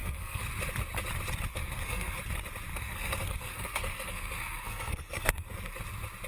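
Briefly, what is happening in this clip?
Wind and tyre rumble of a bicycle-wheeled gravity derby car rolling fast down a paved road.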